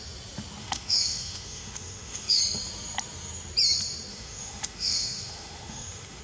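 A bird calling over and over in the forest: about six short, high-pitched calls, each falling slightly in pitch, with a couple of sharp clicks in between.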